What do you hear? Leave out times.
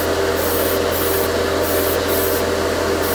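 Airbrush spraying chrome paint in a steady hiss that drops out briefly several times, over the constant hum of a spray-booth fan running on low.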